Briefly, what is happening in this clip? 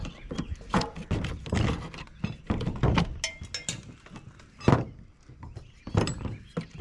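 Irregular thunks, knocks and metallic clanks of an old stapled-on metal gutter being worked loose and pulled off a mobile home's roof edge.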